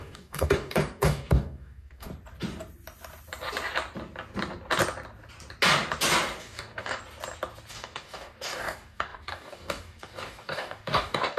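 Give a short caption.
Small metal hardware clinking and rattling in irregular bursts as a small wheel is fitted onto an axle bolt: washers and a nut knocking on the wooden frame and against the bolt, with the wheel's metal hub clicking on it.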